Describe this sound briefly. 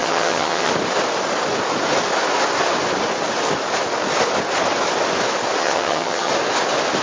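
Strong monsoon wind blowing over the microphone above a choppy sea, with waves splashing: a steady, even rushing noise with small gusty swells.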